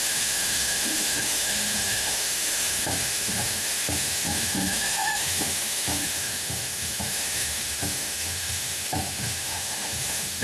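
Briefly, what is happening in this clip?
Chopped garlic sizzling in hot oil in a pot as a wooden spoon stirs it, tapping and scraping against the pan. The sizzle slowly dies down.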